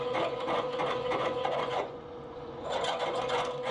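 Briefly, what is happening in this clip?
Milling machine spindle driving an old, battered twist drill into a broken M16 stud, with a rapid grinding clatter as the drill pulls out the thread, over a steady spindle whine.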